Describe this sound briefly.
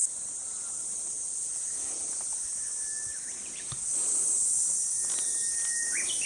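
Insects buzzing steadily in a high, unbroken drone. A bird gives short rising chirps now and then.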